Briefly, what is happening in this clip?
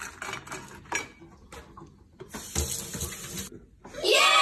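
A few sharp knocks and clicks of cooked lobster being split and handled on a wooden cutting board.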